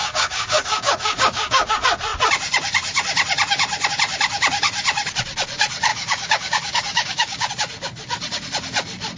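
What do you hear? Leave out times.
Wooden-framed bow saw cutting by hand through a timber beam, in fast, even back-and-forth strokes.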